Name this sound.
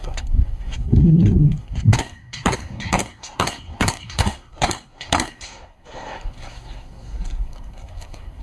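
gunshots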